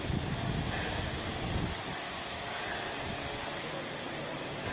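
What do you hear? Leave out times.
Narrow-gauge steam locomotive and its train running away along the line with a steady hiss.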